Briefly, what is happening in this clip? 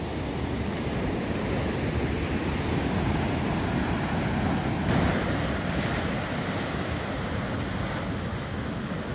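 Ocean surf breaking and washing up the sand, with wind buffeting the microphone in a low rumble.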